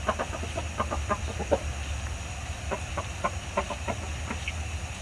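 Buff Orpington chickens clucking faintly: a string of short, quick clucks, several a second, with a louder cluck near the end.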